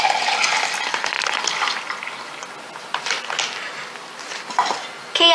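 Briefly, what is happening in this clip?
Boiled milk tea poured from a saucepan through a metal mesh strainer into a glass.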